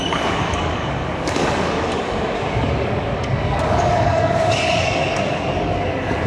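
Badminton rally: a series of sharp racket strikes on the shuttlecock, a few seconds apart, and short high squeaks of court shoes on the wooden floor, over a steady background noise in a large hall.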